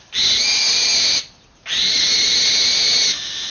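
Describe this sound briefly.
Young black-winged kite screeching.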